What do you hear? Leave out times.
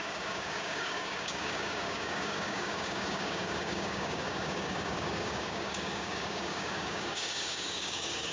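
Freight train led by GE diesel-electric locomotives (BNSF AC4400CW and ES44C4) passing close by: engines running and steel wheels rolling over the rails.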